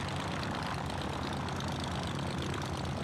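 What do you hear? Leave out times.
Auster light aircraft's piston engine and propeller running steadily at low power while taxiing on grass.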